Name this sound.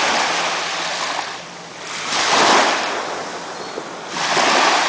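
waves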